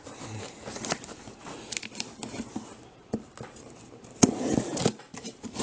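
Utility knife slicing through the packing tape along the seam of a sealed cardboard shipping box: scratchy scraping of blade on tape and cardboard, with several sharp clicks and taps of hands on the box.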